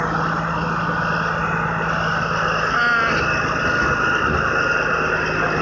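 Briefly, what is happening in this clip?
Semi trucks rolling past with their diesel engines running, sounding their air horns.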